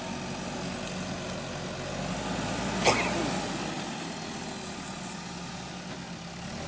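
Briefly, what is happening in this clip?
JCB 3DX backhoe loader's diesel engine working as the front bucket pushes and levels soil, revving up and easing off in turns.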